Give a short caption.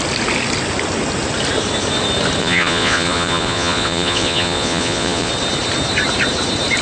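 Water splashing and trickling in several short spells over a steady rush of background noise, with a few sharp knocks.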